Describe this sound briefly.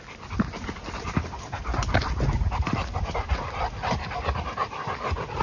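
Dog panting.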